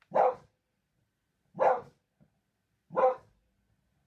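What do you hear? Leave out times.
A beagle barking from under a knitted blanket draped over it, set off by the doorbell.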